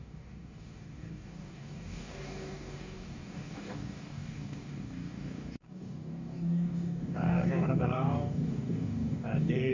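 Road traffic running close by: car and motorbike engines passing, with a steady low hum that builds slowly. It breaks off sharply about six seconds in, then comes back louder in the second half.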